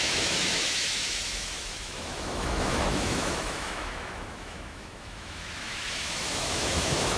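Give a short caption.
Sea waves breaking and washing over a beach of smooth, rounded pebbles (mongdol), with the hiss and rattle of the stones as the water surges in and drains back. The surf swells and ebbs several times over a low rumble.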